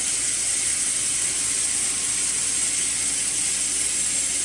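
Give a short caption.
Sawmill band saw cutting lengthwise through a sugi (Japanese cedar) log: a loud, steady, high hissing whine of the blade in the wood, with the carriage machinery running under it.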